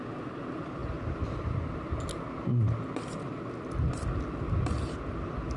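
Eating by hand from a stainless-steel plate: soft squishing of rice and daal, with a few sharp clicks. A brief low hum of a voice comes about two and a half seconds in.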